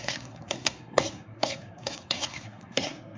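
A metal spoon stirring chopped tomato and onion in a plastic bowl, with irregular scrapes and clicks of the spoon against the bowl, about three a second.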